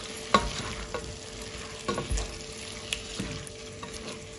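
Diced chicken breast and onion sizzling softly in oil in a nonstick pot on low gas, as a silicone spatula stirs them with a few light knocks and scrapes against the pot.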